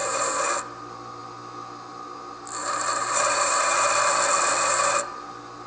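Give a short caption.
Bench grinder running steadily while a high-speed steel lathe toolbit is pressed against its wheel to grind a chip breaker. There are two harsh grinding passes.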